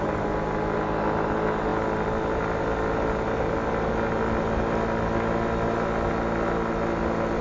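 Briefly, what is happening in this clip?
Motor scooter engine running steadily at cruising speed, heard from on board.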